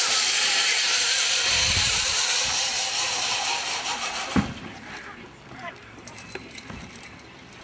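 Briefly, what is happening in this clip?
Zip-line trolley running down a steel cable.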